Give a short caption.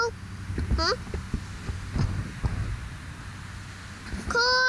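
A girl singing wordless held notes.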